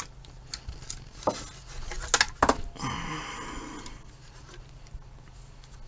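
Clicks and light metallic clinks of small metal parts and a loosened sheet-metal front panel being handled and set down on a workbench, a scattering of sharp knocks with the loudest cluster a little before halfway.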